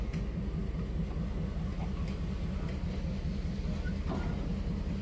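Short excursion train rolling slowly past, a red caboose and an open-sided wooden coach on the rails: a steady low rumble of the train's running gear and motive power, with a few light clicks and a brief squeal about four seconds in.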